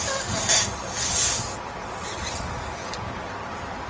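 Short hissing bursts of breath and air as a woman blows up a rubber balloon, with a low rumble under them.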